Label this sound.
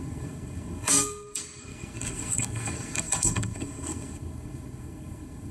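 air rifle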